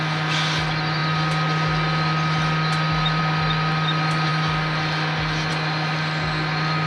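Steady low mechanical hum with a thin, steady higher whine above it, unchanging throughout.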